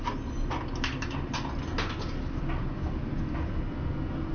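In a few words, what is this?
plastic clips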